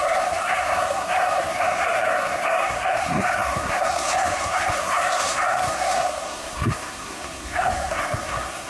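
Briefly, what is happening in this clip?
A pack of beagles baying in full cry as they run a rabbit.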